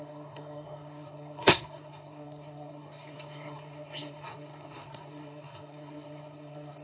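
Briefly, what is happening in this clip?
Plastic spatula scooping and spreading soft cream over a puff-pastry cake layer, giving faint soft scrapes, over a steady electrical hum from a kitchen appliance.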